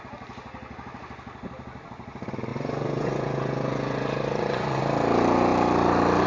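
Small motorcycle engine running with an even putter, then about two seconds in it is opened up and runs much louder as the bike gets under way.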